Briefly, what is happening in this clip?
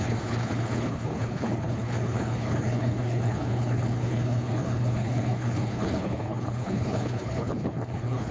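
Steady road and engine drone of a car cruising on a highway, heard from inside the car.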